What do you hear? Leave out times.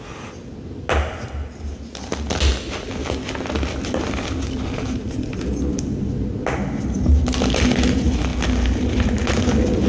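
Reformed gym chalk crunching as hands squeeze and crumble pressed chalk blocks in loose chalk powder. The crunching is uneven.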